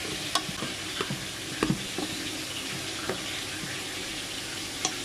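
Spoon scraping and knocking against a rice cooker's nonstick inner pot while fluffing freshly cooked rice: scattered soft clicks, a few a second apart, over a steady hiss.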